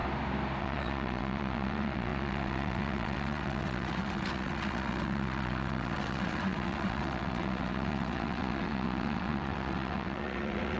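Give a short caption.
Compact tractor's diesel engine running steadily under load while its rear brush hog (rotary cutter) mows grass and brush.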